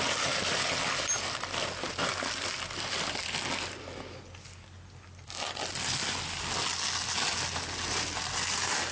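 Packaging crinkling and rustling as parts are unwrapped, pausing for about a second and a half near the middle.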